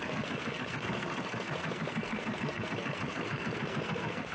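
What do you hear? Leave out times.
Small fishing boat's engine running steadily with a fast, even rhythm.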